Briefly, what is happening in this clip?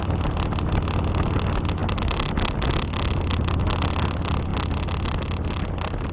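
Harley-Davidson motorcycle running steadily at highway speed with heavy wind noise, under constant rapid rattling from a mounted GoPro camera banging against the windshield.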